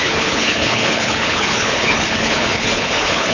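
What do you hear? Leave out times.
The steel chain-plate infeed conveyor of a horizontal cardboard baler running, a steady metallic rattle with a faint machine hum underneath.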